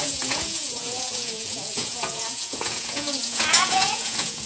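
Shrimp and bell peppers sizzling in hot oil in a skillet while a wooden spatula stirs and scrapes them around the pan.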